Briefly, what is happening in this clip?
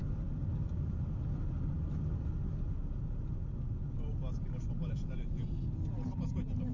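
Car driving at motorway speed, heard from inside the cabin: a loud, steady low rumble of tyre and engine noise.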